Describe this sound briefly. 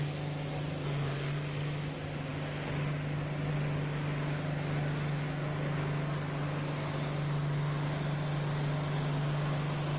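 An International Harvester Farmall 1206 Turbo's turbocharged six-cylinder diesel pulls a weight-transfer sled under full load.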